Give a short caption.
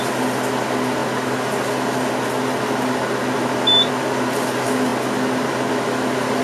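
Traction service elevator car travelling up: a steady hum made of several low droning tones.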